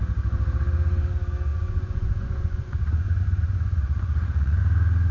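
Honda CB 500 parallel-twin engine running low and steady as the motorcycle pulls away and rides slowly, heard close from the bike itself.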